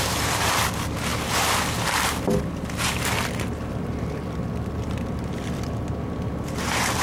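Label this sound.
rustling leaves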